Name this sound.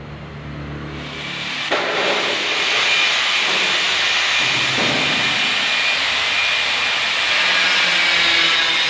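hiss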